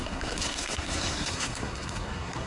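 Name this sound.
fishing forceps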